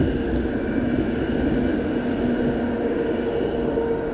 Soundscapes > Urban
Passing Tram 3
city, trolley